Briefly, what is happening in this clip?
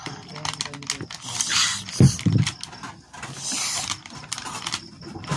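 Plastic snack bag crinkling and rustling as it is handled, in repeated bursts.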